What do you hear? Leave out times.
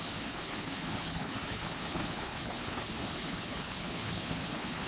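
Air-ambulance helicopter running on the ground with its main rotor turning, before lift-off. The turbine gives a steady high-pitched whine over continuous, even rotor and engine noise.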